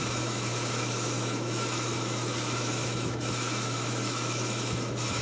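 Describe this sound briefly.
1984 Casablanca Panama ceiling fan running steadily at speed: a constant low motor hum under an even rush of air from the spinning blades.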